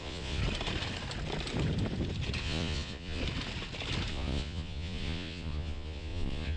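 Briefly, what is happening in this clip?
2021 Gravity FSX Comp mountain bike's tyres rolling over a trail covered in dry fallen leaves, with wind rumbling on the microphone.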